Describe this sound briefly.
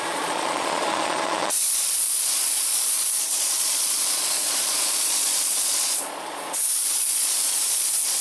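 Gravity-feed spray gun spraying primer, a loud hiss of air in repeated passes that start and cut off sharply as the trigger is pulled and released, about seven in all. A lower, quieter hum fills the gaps between passes.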